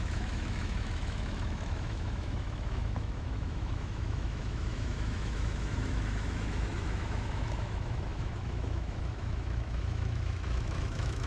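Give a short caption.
Vintage farm tractor engines running as tractors drive past one after another on a road, with a steady low hum throughout.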